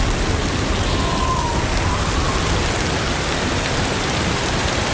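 Steady rain falling, a dense hiss of drops. Under it runs a low rumble of thunder that dies away about halfway through.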